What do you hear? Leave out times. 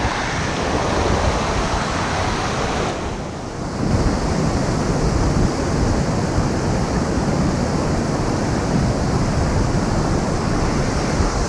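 Rushing water of a rocky stream's rapids and small cascades.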